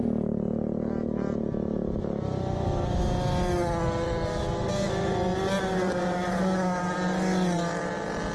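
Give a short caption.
Small engines of Goped GSR46 gas scooters and mini bikes passing one after another, several running at once. Their pitches keep rising and falling as the riders go by and open and close the throttle.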